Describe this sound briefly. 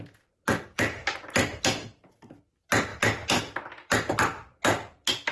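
A hand tool with a thin metal shank worked back and forth through a clamped wooden block, scraping and cutting the wood.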